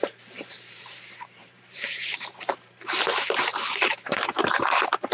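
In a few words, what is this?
plastic wrap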